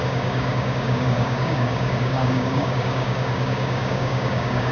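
Steady mechanical hum with a constant hiss over it, unchanging in level, like an appliance motor running.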